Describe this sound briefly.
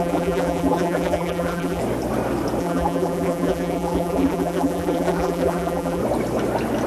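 Steady aquarium water noise, trickling and bubbling without a break, over a low steady pump hum.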